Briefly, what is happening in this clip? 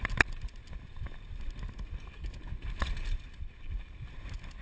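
Kona Supreme Operator downhill mountain bike running fast down a dirt trail: knobby tyres rolling over packed dirt and loose stones, with frequent sharp clacks and rattles as it hits bumps. Wind buffets the microphone with a steady low rumble throughout.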